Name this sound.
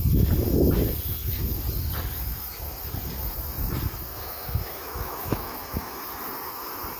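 insects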